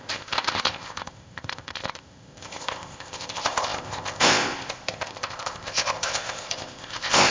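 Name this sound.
electric screwdriver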